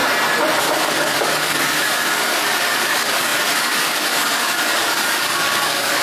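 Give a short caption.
1995 Thermwood C67 CNC router running under power: a steady, loud hiss with a thin high whine over it.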